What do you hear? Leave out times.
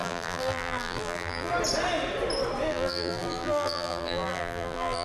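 Basketball dribbling on a hardwood court over a chattering gym crowd.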